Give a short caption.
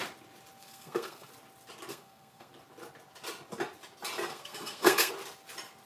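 Irregular clinks, taps and rattles of hard craft items being handled and set down.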